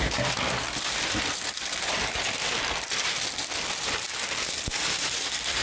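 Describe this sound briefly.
Scissors cutting through sheets of tracing paper, with the thin paper crinkling and rustling as it is handled and turned.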